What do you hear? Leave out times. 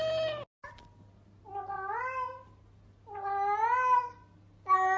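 Domestic cats meowing.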